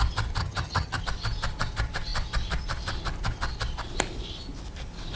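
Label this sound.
felting needle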